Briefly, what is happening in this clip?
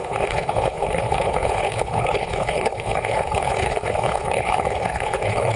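Steady rushing wind on the microphone of a camera riding on a road bike at racing speed, about 20 to 30 mph.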